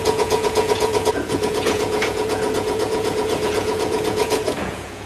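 Automatic stator coil-winding machine running as it winds copper wire onto motor stators: a steady mid-pitched whine over rapid, even clicking. The whine stops about four seconds in.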